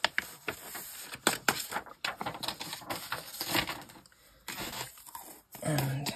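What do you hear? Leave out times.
A sheet of paper crinkling and scraping as loose gold embossing powder is tipped off it back into its pot, with small clicks and taps from the pot.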